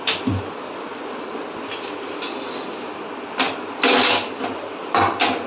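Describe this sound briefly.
Metal tongs clanking against a tawa and the stovetop as rotis are lifted and turned over a gas flame.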